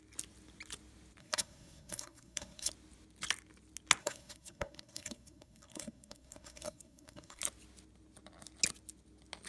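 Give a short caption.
Sharp clicks and crackles of thin plastic being handled: small plastic cups of glitter.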